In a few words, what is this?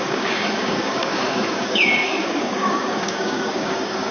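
animal call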